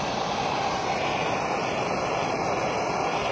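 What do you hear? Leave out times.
Brazing torch flame burning steadily: a loud, continuous, even hiss with no breaks, while it heats the work being shielded by the heat-blocking putty and the wet rag.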